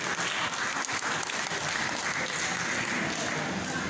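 Audience applauding in a hall, with dense clapping throughout.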